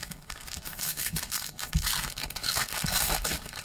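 Foil wrapper of a 2021 Panini Mosaic baseball pack being torn open and crinkled by gloved hands: a run of crackling rips, loudest about three seconds in.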